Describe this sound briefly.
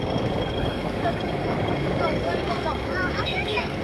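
Road traffic.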